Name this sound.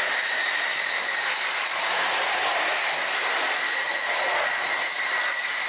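freight train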